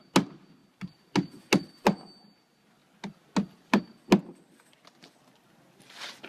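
Hammer driving roofing nails through laminated asphalt shingles into a plywood deck: sharp blows at about three half a second in two runs with a short pause between. A softer rustling scrape comes near the end as the next shingle is handled, then the hammering starts again.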